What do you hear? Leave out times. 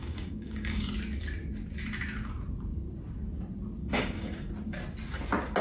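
Eggs knocked against the rim of a glass mixing bowl and cracked open.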